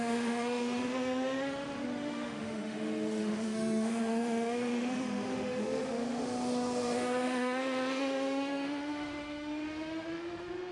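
A racing superbike engine at high revs, accelerating away from the bend. Its note climbs steadily and the sound fades toward the end.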